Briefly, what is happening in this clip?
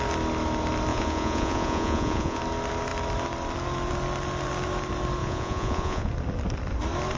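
Streetstock race car's engine heard from inside the cockpit, running hard with its pitch climbing along each straight.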